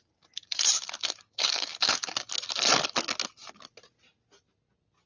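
A foil trading-card pack being torn open and its wrapper crinkled, in a run of crackly tearing bursts lasting about three seconds.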